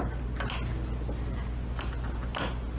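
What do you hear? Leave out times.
Wire cutters snipping the excess leads off newly soldered capacitors on an amplifier circuit board.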